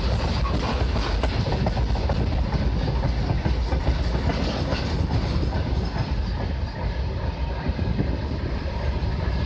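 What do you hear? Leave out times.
Freight train of rail tank wagons rolling past at close range: a steady rumble of steel wheels on the rails, with repeated clicks as the wheels cross rail joints.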